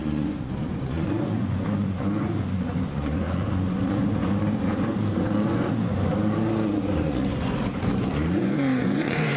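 Porsche 550 Spyder 1500 RS's four-cam 1.5-litre flat-four engine running loudly as the car drives off and accelerates, its revs climbing and changing in steps. Near the end the revs rise and fall quickly several times.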